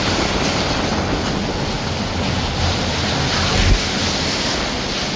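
Heavy rain falling in a steady hiss, with a brief low thump about three and a half seconds in.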